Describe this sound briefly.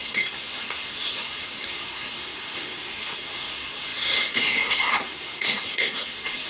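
Sliced onions sizzling in hot oil in a wok while a metal spatula stirs them, scraping and clinking against the pan. The sizzle runs steadily.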